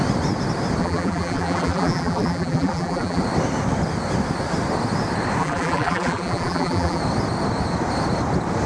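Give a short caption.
Steady road noise of a car driving at town speed, mostly tyre and engine rumble.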